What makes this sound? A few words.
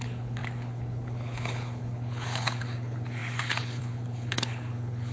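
skis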